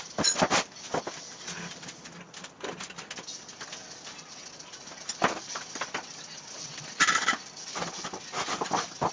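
Steel engine stand carrying a bare V8 engine block, rolled over a concrete floor, its casters and frame rattling and clanking in irregular knocks.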